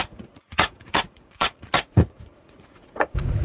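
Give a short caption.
Construction work on wooden concrete forms: a series of sharp knocks and clicks from boards and tools being handled.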